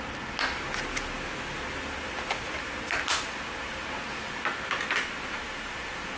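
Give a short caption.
Sharp plastic clicks and taps, in small groups of two or three, from handling the LG G5 spare-battery charging case and its grey cover, over a steady background hiss.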